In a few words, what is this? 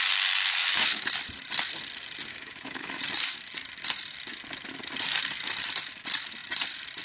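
toy train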